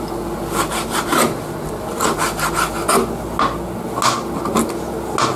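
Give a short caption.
Kitchen knife cutting orange slices into pieces on a plastic cutting board: irregular sharp knocks of the blade hitting the board, with scraping between the cuts.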